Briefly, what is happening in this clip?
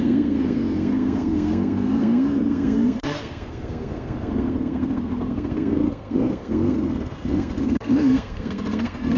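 Enduro dirt bike engine revving up and down on a steep rocky climb, its pitch rising and falling with each burst of throttle and dropping briefly where the throttle is shut, with scattered knocks.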